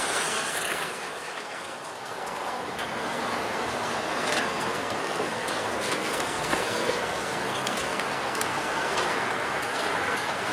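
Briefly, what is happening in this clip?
Intermodal freight train of container well cars and trailer flatcars rolling past close by, its steel wheels running on the rails in a steady noise.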